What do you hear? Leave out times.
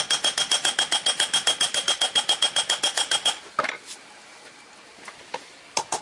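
Hand hammer forging a red-hot steel axe head on an anvil: fast runs of blows, each with a bright metallic ring from the anvil.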